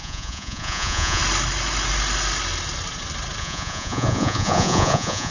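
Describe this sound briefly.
A small 2 ft gauge Baguley-Drewry diesel locomotive running with a steady engine rumble.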